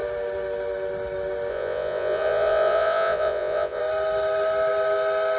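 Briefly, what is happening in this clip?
Steam whistle of a 1938 Baldwin 2-8-2 narrow-gauge steam locomotive, sounding several notes at once in two long blasts.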